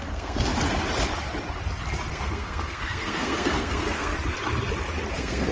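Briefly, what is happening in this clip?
Small waves washing and lapping over a rocky shoreline.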